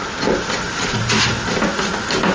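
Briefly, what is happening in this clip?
Hand screwdriver driving a wood screw into a pre-drilled hole in a wooden nesting box.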